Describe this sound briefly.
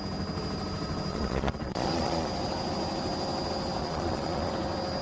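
Helicopter in flight, heard from inside the cabin with the doors off: a steady rotor and engine noise carrying a constant high whine.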